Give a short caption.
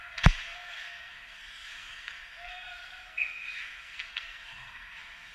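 Ice hockey play echoing through an ice rink.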